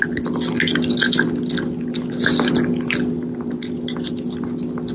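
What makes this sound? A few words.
dog chewing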